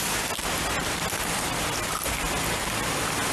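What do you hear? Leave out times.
Shiba Inu chewing leafy greens, with irregular crisp crunches and clicks of its teeth on the leaves over a steady background hiss.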